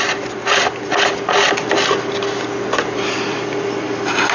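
Plastic fuel cap being screwed onto a leaf blower's plastic fuel tank: a handful of short, irregular clicks and scrapes over a faint steady hum.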